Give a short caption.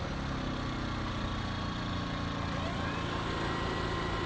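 Portable generator running with a steady low hum, with scattered knocks and clicks of handling.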